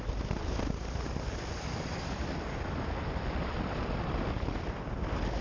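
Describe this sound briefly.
Honda Varadero motorcycle ridden along a gravel road, heard from the bike: wind rushing over the microphone over the V-twin engine and the tyres on gravel. Steady, with a few brief dips in level.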